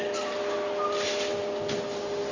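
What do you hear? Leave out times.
Masking tape being pulled from the roll and paper rustling as a car body panel is masked off for paint.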